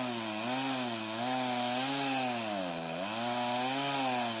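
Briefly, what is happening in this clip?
Chainsaw running under load while cutting through a log.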